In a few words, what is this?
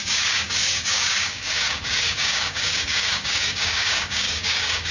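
scrub brush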